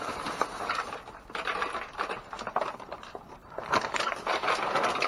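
Discarded trash being rummaged through: an irregular run of rustling and crinkling, with scattered small knocks and clicks.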